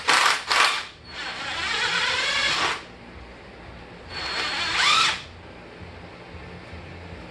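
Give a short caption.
Power drill driving a long extension, spinning out the surge tank mounting bolts.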